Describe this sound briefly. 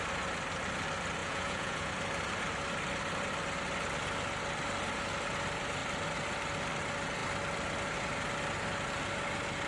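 Tractor-style engine sound running steadily at idle, a constant hum with a steady whining tone that does not change in pitch or level.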